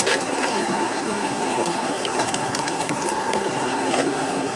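Fingers working lithium grease onto the shaft of an electric power-steering rack, soft squishing with scattered small clicks, over a steady thin whine.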